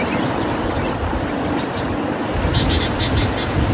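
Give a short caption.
Sooty-headed bulbuls calling: a few faint chirps.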